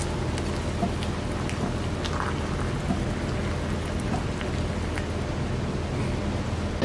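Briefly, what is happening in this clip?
Hot water pouring from a stainless-steel kettle into a paper cup of instant ramen, a faint steady trickle over the noodles with small ticks.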